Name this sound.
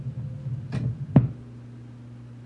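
turntable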